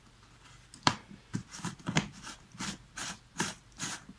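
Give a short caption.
Black plastic hose cuff being pushed and twisted into the hose inlet of a Numatic Henry HVR200 vacuum cleaner.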